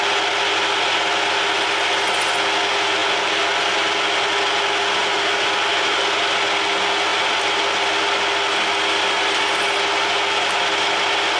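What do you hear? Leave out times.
Metal lathe switched on and running steadily with a mechanical whine.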